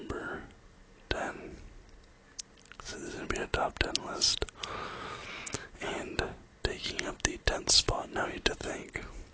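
Close whispered speech in short phrases, with brief clicks between them.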